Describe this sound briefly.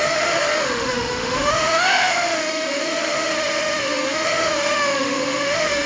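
Small FPV quadcopter's electric motors and propellers whining in flight, as heard from its own onboard camera.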